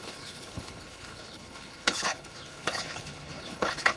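A metal spatula scraping sliced tomatoes off a steel plate into a clay cooking pot, a few short scrapes in the second half, over the steady sizzle of onions frying in oil in the pot.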